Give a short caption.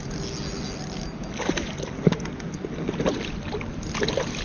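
A hooked trout splashing at the water's surface as it is reeled in on a spinning rod.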